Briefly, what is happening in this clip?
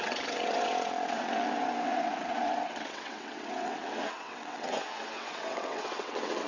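Several enduro dirt bike engines revving up and easing off, rising and falling in pitch as the bikes pass one after another.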